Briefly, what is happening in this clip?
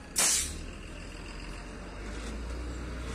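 LiAZ 6213.22 articulated city bus.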